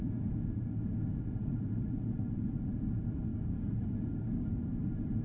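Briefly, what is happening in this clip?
Cabin noise inside a Boeing 767-400ER airliner in flight: a steady loud rumble of engines and airflow, with several faint steady whining tones above it.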